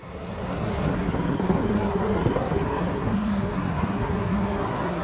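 Steady mechanical hum, a constant low tone over a wash of noise, fading in at the start.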